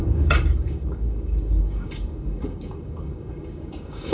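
Someone eating soup with a spoon: soft chewing and slurping, with a dull bump at the start and a few light clicks of the spoon against the plate.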